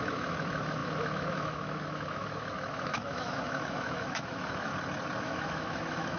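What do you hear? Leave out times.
An engine idles steadily.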